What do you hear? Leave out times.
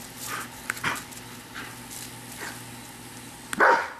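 A dog barking.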